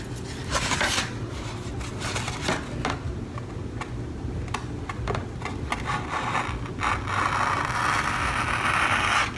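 Craft knife blade drawn along a line through foam board, making faint scratchy scraping strokes with small clicks. This is a stage of scoring the board in shallow passes, going deeper with each stroke. A longer, louder scrape comes near the end.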